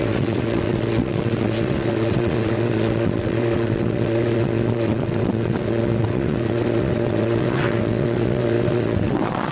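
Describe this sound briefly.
Motorcycle engine running at a steady cruising speed, heard from a moving motorcycle, with wind noise on the microphone.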